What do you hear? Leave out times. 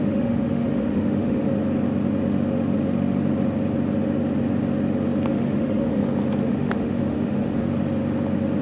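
A diesel engine running steadily at an even speed, giving a low droning hum, with a few faint clicks over it.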